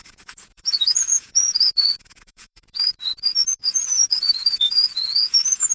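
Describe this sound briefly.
A small songbird singing a rapid, warbling twitter of quick high notes in three phrases, the last one longest.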